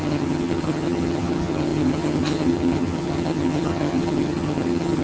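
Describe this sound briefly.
A steady mechanical drone with a constant low hum and no change in pitch or level.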